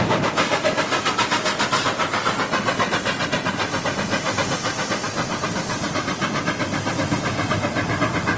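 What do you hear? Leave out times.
Loaded coal hopper wagons of a steam-hauled freight train rolling past close by, wheels and bogies clattering over the rail joints in a fast, continuous rhythm.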